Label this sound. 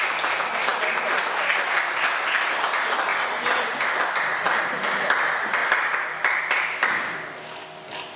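applause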